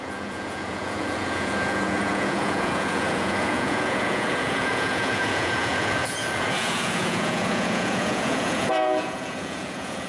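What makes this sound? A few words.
freight train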